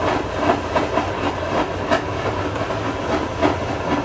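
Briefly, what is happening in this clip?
Water boiling and flashing to steam inside a hot steel cannon tube that has just been shrink-fitted and is cooling in water: a steady hiss with irregular crackles and pops.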